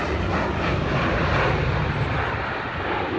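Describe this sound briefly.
F-16 fighter jet's engine during a fast low pass.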